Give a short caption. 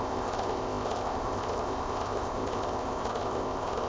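Heat pump outdoor unit running: a steady low compressor hum under an even rush of air that does not change.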